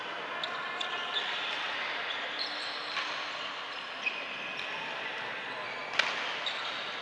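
Badminton rackets hitting shuttlecocks on several courts in a large, echoing hall: sharp pops scattered over a steady background hubbub, one hit louder than the rest past the middle. Faint distant voices.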